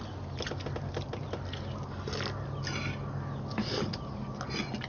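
A meal eaten by hand: small clicks and smacks of chewing and of fingers and utensils on plates. Behind it, a few short harsh bird calls and a steady low hum.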